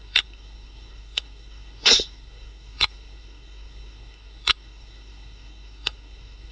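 Computer mouse clicking about six times, a second or more apart, while blocks are dragged and dropped. About one and a half seconds in there is one short noisy burst, the loudest sound.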